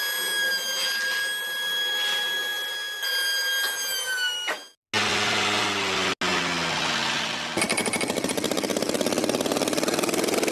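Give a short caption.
Engine sound of a miniature model tractor running and revving, across several short clips cut together.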